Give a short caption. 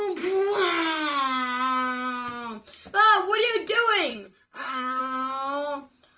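A high-pitched, child-like voice making long held wordless vocal sounds.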